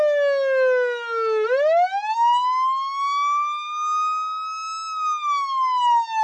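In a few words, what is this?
siren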